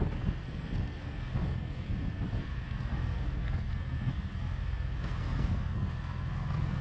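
Boat engine running steadily as a low drone, with wind noise on the microphone.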